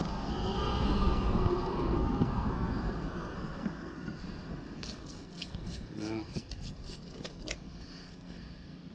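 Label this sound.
car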